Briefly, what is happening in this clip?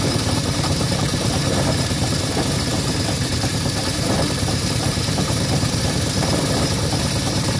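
Metal lathe running steadily, its motor and gearing giving a constant hum with a high whine above it.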